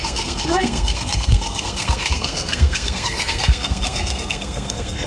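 Manual toothbrush scrubbing teeth: the bristles rasp against the teeth in quick repeated back-and-forth strokes, close to the microphone.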